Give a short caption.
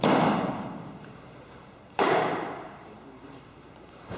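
Baseballs smacking into catchers' gloves in a large indoor training hall.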